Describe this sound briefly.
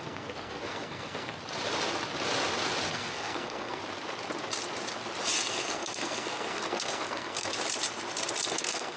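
Steady rain.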